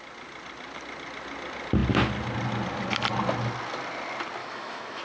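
CSR automatic turntable running its end-of-play cycle: a thump about two seconds in as the mechanism engages, a low mechanical hum while the tonearm lifts and returns, and a few sharp clicks as it settles, with the hum stopping near four seconds.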